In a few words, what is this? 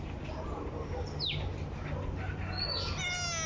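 bird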